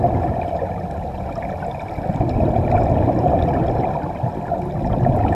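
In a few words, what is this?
air bubbles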